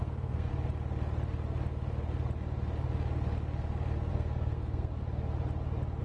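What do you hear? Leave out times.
Boat engine running steadily under way, a deep, even drone.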